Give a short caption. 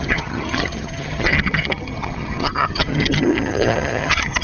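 Bicycle riding over a rough road: continuous rattling and clicking with road and wind noise.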